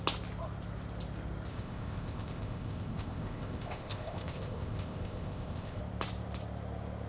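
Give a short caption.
Fire crackling and popping.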